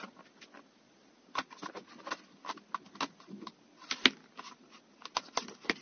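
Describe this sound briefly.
Hands handling art supplies on a desk: intermittent quiet rustling and crinkling of paper and plastic, with light taps and clicks as acrylic paint tubes and a plastic palette tray are set down on a cutting mat.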